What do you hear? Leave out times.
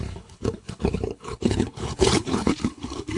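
Lion roaring.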